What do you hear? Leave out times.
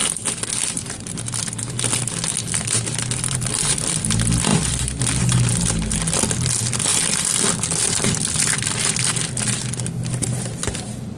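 Clear plastic doll packaging crinkling and rustling as hands handle it and unwrap it, with small sharp crackles.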